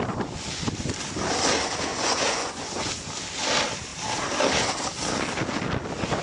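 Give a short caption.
Heavy wind rushing over the microphone of a camera moving fast down a snowy slope, gusting unevenly, mixed with the hiss and scrape of snow sliding under the rider.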